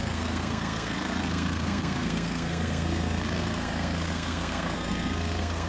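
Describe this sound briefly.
Bell 407 helicopter's turbine engine and main rotor running steadily on the ground ahead of take-off, a loud continuous deep rotor drone over a broad rush of noise.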